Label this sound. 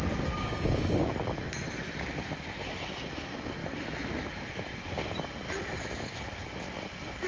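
freight train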